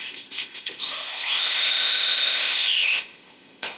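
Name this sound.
drill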